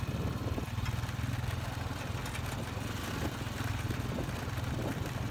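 Honda ATV engine running steadily as the quad rides along, a low, even drone.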